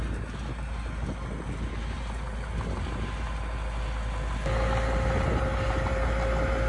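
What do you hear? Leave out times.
Diesel engine of heavy earthmoving machinery running under load, with a steady high whine at times.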